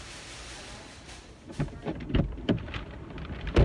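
Steady background noise, then from about halfway a run of low thumps and knocks, the loudest near the end: people and things bumping about as they settle into a car.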